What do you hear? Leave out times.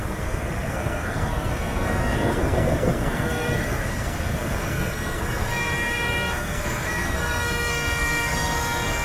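Handheld electric wood router running steadily, its motor whine heard with several overtones above it, as it cuts into a wooden sign.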